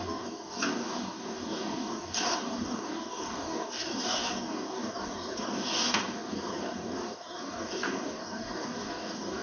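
Long metal spatula scraping and stirring a thick, gritty mix of melted lac and corundum grit in a large iron wok, with sharper scrapes every second or two. The mix is being worked without pause as it stiffens, a stage in making a lac-bonded sharpening stone.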